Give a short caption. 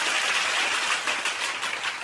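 Bundle of plastic zip ties rattling and rustling against each other and their storage tube as a hand pulls at them.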